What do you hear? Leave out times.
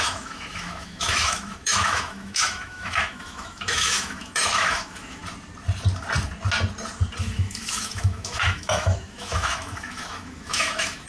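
A hand mixing a wet mixture of green peas, potato and ground masala inside a metal pressure cooker. Irregular metallic clinks and knocks come against the pot as it works.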